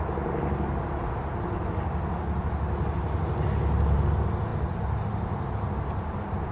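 Low, steady rumble of a locomotive-hauled freight train approaching in the distance, swelling a little about three and a half seconds in.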